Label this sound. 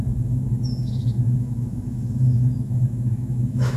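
bird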